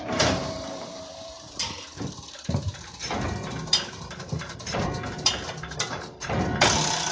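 Turret clock movement clicking and clanking: sharp metallic knocks a second or two apart over a low clatter of its gear train, then a fast, even mechanical clatter starting near the end.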